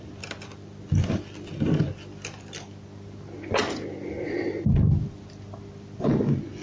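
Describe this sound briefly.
Small handling noises of fishing line and tackle being worked by hand on a wooden tabletop.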